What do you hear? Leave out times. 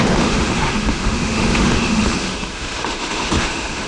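Mountain bike riding down a dirt singletrack: wind rushing over the microphone and tyres rumbling on the dirt, swelling and easing as the speed changes.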